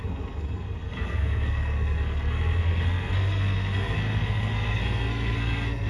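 Yanmar marine diesel engine running at low revs near idle. It grows louder about a second in and rises slightly in pitch about three seconds in.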